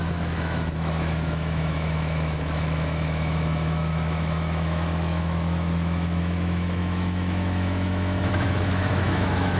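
Vehicle engine running at a steady low drone while driving, with rumble and rattle from the tyres on a rough dirt road, heard from on board. The drone shifts near the end.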